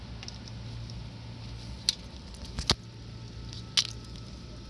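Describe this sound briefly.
Inside a Seibu 6000 series electric train car: a steady low rumble and hum, with a few sharp clicks.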